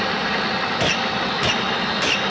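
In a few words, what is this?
punch press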